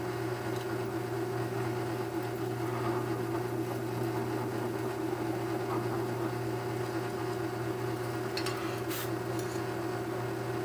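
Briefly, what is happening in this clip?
Benchtop drill press motor running with a steady hum while a twist bit, centred by a self-centering hinge-bit sleeve, drills into wood through a hinge's screw hole, with a few sharp ticks.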